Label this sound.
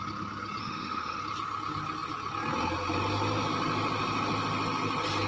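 backhoe loader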